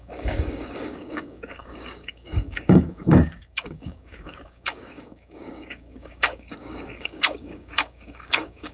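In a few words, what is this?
noodle slurping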